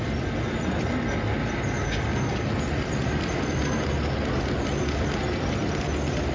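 Model passenger train running along the track as it passes close by: a steady rumble of its wheels and motor.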